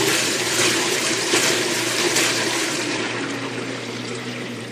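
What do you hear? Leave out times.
Waveforce 14 kg top-loading washing machine agitating a load of jeans in soapy water on its jeans program.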